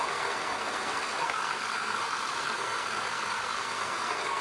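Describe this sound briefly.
Tomy Hit and Missile toy's small electric motor and plastic gears whirring steadily, with a whine that shifts between two pitches and dips briefly a few times.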